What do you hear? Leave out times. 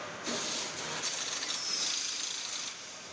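Clattering and knocking of aluminium scaffold frame parts being handled and fitted into an assembly jig, in irregular bursts over steady workshop noise.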